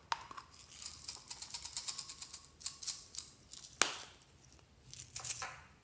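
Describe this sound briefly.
Small plastic toy cups handled and opened, with sharp clicks and crinkles.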